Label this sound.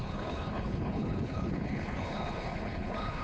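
backup alarm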